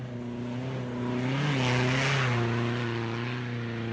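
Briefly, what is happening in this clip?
Rally car engine running hard at high revs as the car speeds along a sandy dirt track, growing louder as it approaches.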